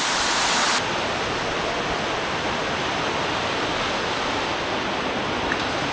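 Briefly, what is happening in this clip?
Steady rush of a mountain stream and its waterfalls, its hiss brightening and dulling abruptly a few times.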